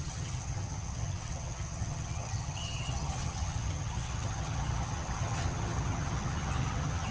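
Steady high insect buzz, like crickets, over a low steady rumble, with a few brief bird chirps.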